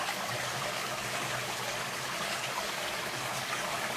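Water trickling steadily, an even hiss with no separate drips or splashes standing out.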